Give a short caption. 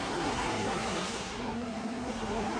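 Twin-turbo 572 cubic-inch big-block V8 of a 1969 Camaro running loud, with repeated hard pulls where the engine note climbs in pitch.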